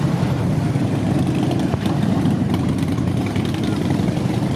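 Harley-Davidson V-twin touring motorcycles riding past one after another, their engines giving a steady low rumble.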